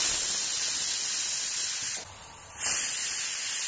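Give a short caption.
Pressure cooker's weighted whistle valve venting steam.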